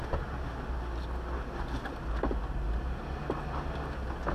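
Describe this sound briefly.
Jeep crawling up a rocky trail at low speed: the engine runs low and steady, with scattered sharp clicks and knocks.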